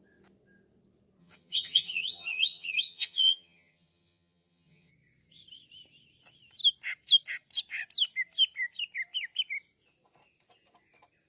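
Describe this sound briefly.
Greater green leafbird (cucak ijo) singing in four bursts of quick chirping notes, each burst stepping down in pitch, with quiet gaps between them. A short knock comes just before the last burst.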